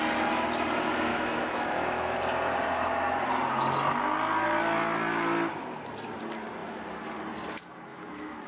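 A motor vehicle's engine being revved, its pitch rising and falling, loud for about six seconds, then dropping away sharply and dropping again near the end.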